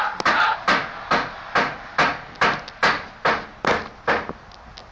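Hammer blows, about eleven sharp strikes coming evenly at roughly two a second, then stopping about four seconds in.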